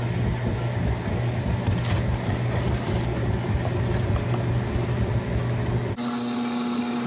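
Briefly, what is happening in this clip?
Top-loading washing machine running, a steady hum with water noise.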